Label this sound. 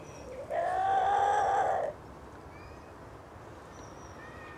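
animal call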